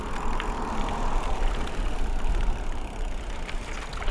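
Wind buffeting the microphone, a steady rushing noise with a heavy low rumble.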